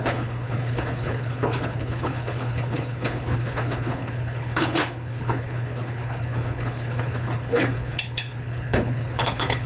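Kitchen utensils and dishes being handled: scattered clinks and knocks, a few louder ones about halfway through and several more near the end, over a steady low hum.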